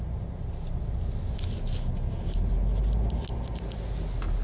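Low steady rumble of a large truck driving, heard inside its cab, with a few sharp clicks about one and three seconds in.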